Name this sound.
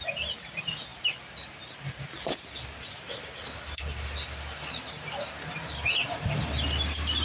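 bird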